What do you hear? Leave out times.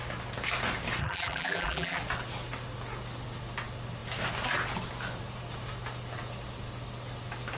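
Havanese and kooikerhondje puppies play-fighting on a woven rug: scattered short scuffles and small dog noises, in clusters with quieter stretches between.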